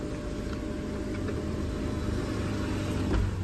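Steady low hum of a Hyundai Creta SUV idling, heard from inside the cabin.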